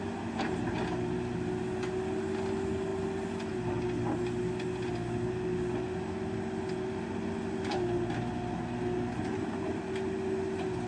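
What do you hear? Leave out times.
Case backhoe loader's diesel engine running steadily as it digs with the rear bucket, its note dipping and shifting now and then as the hydraulics take load. A few sharp knocks of the bucket and rocks are heard.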